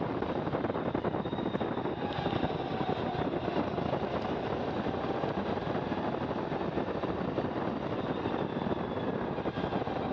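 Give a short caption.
Go-kart engine running hard on track, its pitch rising as the kart gathers speed and dropping back into the corners, under a dense rush of wind and road noise.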